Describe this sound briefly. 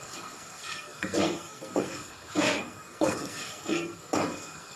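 A wooden spatula scraping and knocking against a metal kadhai while it stirs and mashes boiled potatoes into ground soya chunks.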